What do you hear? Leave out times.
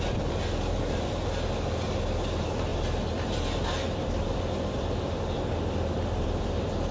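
Steady low drone of a ship's engines and machinery.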